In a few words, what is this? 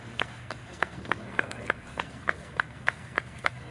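clapping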